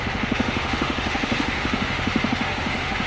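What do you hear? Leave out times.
Fishing boat's engine running steadily while trolling.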